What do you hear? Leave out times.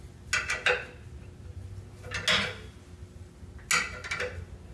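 Scattered metallic clinks and clanks of a steering tie rod assembly and hand tools being worked in a bench vise as the tie rod is broken loose for disassembly. There are several separate knocks.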